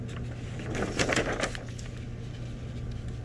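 Paper and fabric rustling and light handling noises as a transfer sheet is laid on a hoodie on a heat press platen and smoothed by hand, loudest about half a second in, over a steady low hum.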